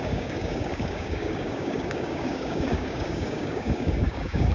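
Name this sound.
wind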